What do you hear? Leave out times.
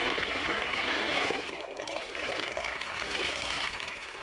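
Small waterfall rushing and splashing right at the camera.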